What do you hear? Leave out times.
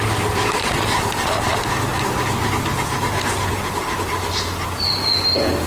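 A dog panting.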